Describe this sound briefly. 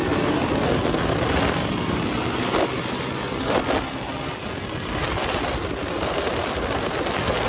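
Single-cylinder four-stroke dirt bike engine, a turbocharged Yamaha YZ450F, running at road speed and revving up and down through the gears, with heavy wind rush over the microphone.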